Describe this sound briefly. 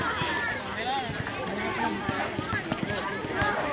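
Voices of players and onlookers calling out across an outdoor basketball court, overlapping with scattered knocks from the ball bouncing and feet on the court surface.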